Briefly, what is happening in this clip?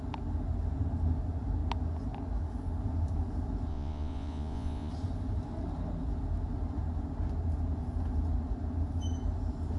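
Steady low rumble of a 25G passenger coach running along the track, heard from inside the coach.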